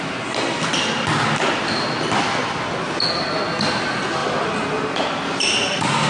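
Scattered faint thuds of volleyballs striking a hard gym floor, the strongest about five and a half seconds in, with a few short high sneaker squeaks as a player moves across the court. The hits echo in a large gym hall.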